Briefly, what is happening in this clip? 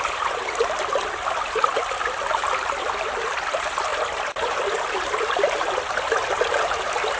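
Shallow river running steadily, with water splashing and lapping around hands and a clay pot held in the current.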